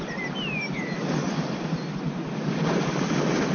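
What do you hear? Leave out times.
Sea waves breaking on a sandy beach.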